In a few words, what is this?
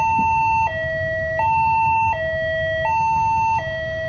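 crossing siren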